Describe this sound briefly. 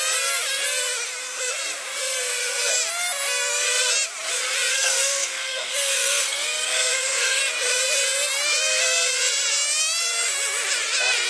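Several radio-controlled model racing cars lapping together, their small high-revving engines whining. Each one's pitch rises and falls as it accelerates and brakes through the corners, and the whines overlap without a break.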